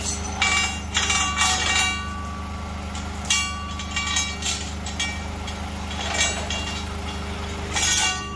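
A diesel engine idling steadily, with several short bursts of metallic rattling and clinking from a steel chain being handled against steel forks and frame.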